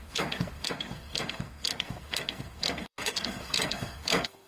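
AEC Routemaster bus brake pedal pumped again and again with the engine off, a sharp click with each press, about two a second, stopping near the end. Each press draws on the hydraulic brake accumulators. This bus runs them down after only eight presses, short of the twelve wanted, so its accumulators need recharging.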